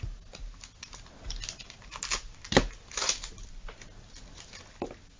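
A trading-card pack wrapper being torn open and crinkled, in a few short rips with the sharpest about three seconds in, then the cards handled and shuffled.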